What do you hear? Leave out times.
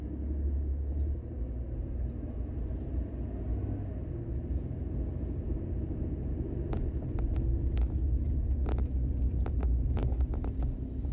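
A car driving.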